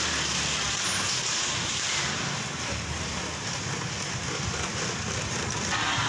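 Steady street noise with motor scooters riding close by: an even, hiss-like rush over a low engine rumble, growing a little brighter near the end.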